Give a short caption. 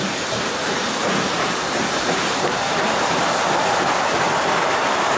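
Passenger coaches of a steam-hauled train rolling past, their wheels clattering over the rail joints.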